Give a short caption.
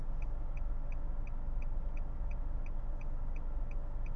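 Inside a moving Nissan sedan: a steady low rumble of engine and road.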